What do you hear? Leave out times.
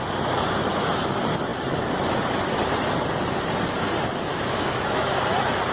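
Wind buffeting the microphone over the wash of the sea around a small fishing boat, with a faint steady hum underneath.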